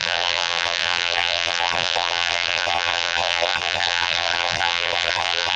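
Water running steadily through a small homemade drop riffle sluice, washing over the wooden riffles, with a faint low hum underneath.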